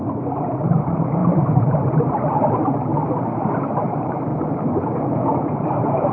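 Underwater ambience: a steady, muffled rush of water with nothing high-pitched in it.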